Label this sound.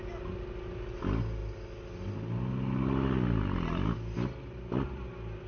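car engine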